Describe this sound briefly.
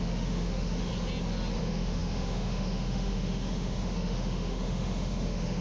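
Khlong Saen Saep canal express boat's diesel engine, heard from on board as a loud, steady low drone while the boat is under way.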